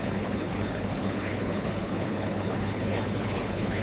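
Steady low hum with a background hiss, unchanging throughout; no voice.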